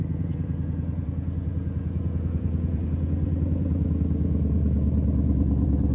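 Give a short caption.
2014 Ford Mustang GT's 5.0-litre V8 being cold-started.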